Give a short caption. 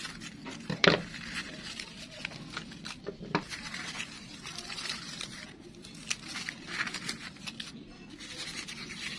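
Scissors snipping through newspaper, with the rustle and crinkle of the paper strips being handled. The snips and rustles come irregularly.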